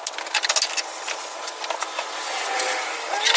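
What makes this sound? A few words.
wood handling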